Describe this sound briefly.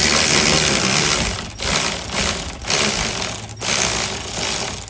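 Cordless electric ratchet spinning a bolt on an N55 engine's oil filter housing through a long socket extension.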